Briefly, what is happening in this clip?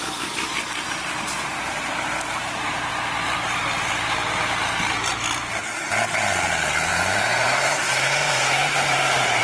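Diesel engine of an off-road trial truck labouring up a steep rocky slope, revving up and down again and again as the driver works the throttle, over the rumble and scrabble of the climb.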